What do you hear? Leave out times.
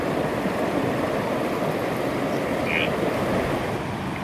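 Steady rush of the Iška river flowing over its stony bed.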